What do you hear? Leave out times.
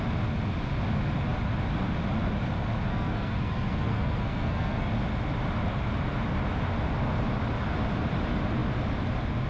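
Motorcycle cruising at a steady speed: a constant rush of wind and road noise with a low engine drone underneath, unchanging throughout.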